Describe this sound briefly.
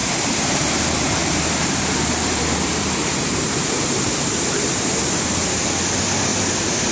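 Swollen waterfall cascading down rocks and flooding across a road: a loud, steady rush of water.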